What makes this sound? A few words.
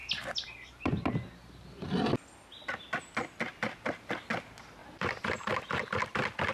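knife chopping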